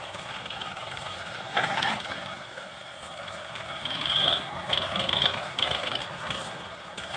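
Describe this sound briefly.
Ford 4000 tractor engine running under load as it pulls a heavily loaded trolley.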